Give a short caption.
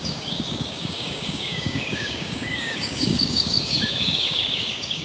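Birds singing, many quick chirps and short trills overlapping, with a faint low rumble underneath.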